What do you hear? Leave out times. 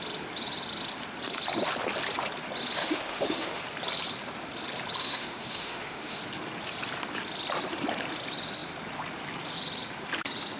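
Water sloshing and splashing as a person wades through a shallow stream, over insects chirping in a repeated pulsing rhythm.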